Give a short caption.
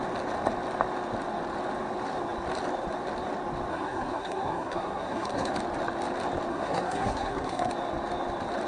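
Electric scooter riding along at cruising speed: a steady motor whine over tyre and road rumble.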